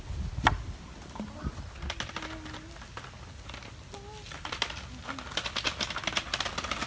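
Child's bicycle with training wheels being walked along a gravel path: a run of fast, light ticking and crunching from the wheels on the gravel, starting about five seconds in.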